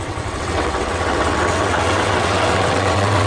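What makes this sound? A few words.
vehicle engine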